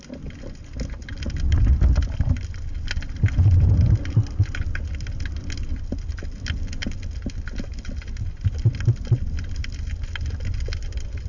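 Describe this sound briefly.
Underwater sound picked up through the housing of a speargun-mounted camera: a low rumble of water moving past, with a handful of louder thumps, over a constant fine crackling of clicks.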